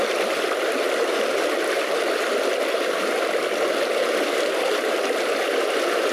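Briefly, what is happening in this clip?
Shallow mountain stream running over rocks: a steady rush of water.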